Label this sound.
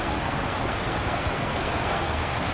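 ambient noise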